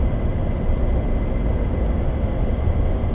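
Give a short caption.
Steady low rumble of outdoor background noise, with a faint steady high-pitched tone over it and a few faint ticks.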